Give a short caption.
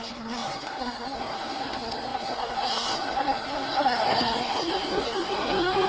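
Electric motor and gearbox whine of a 1/10-scale RC rock crawler driving slowly over rocks.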